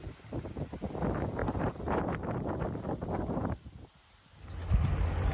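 Wind noise on a handheld phone microphone with irregular rustling and knocks as the camera moves, broken by a brief dropout just past the middle and followed by a steady low wind rumble.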